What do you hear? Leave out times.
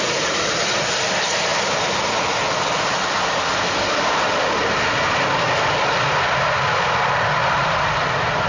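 AV-8B Harrier's Rolls-Royce Pegasus vectored-thrust jet engine running at hover power, a loud steady roar.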